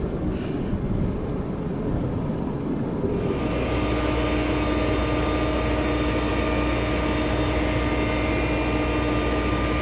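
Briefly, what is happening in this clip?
Fire engine's diesel engine.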